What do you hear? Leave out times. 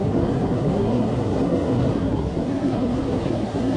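Steady wind rumble on the microphone, with a distant electric train approaching faintly beneath it.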